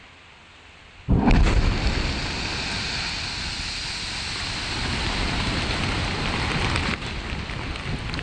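Rock blast in a drilled quarry face: a sudden boom about a second in, followed by a long rumble and rattle of rock and debris coming down, which thins out to scattered stone clicks near the end.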